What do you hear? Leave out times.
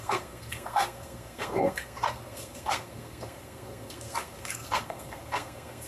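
Cherry tomatoes being bitten and chewed close to the microphone.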